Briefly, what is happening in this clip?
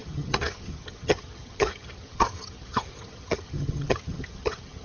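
A person biting into and chewing kohakutou (crystallised agar candy) pretzels close to the microphone.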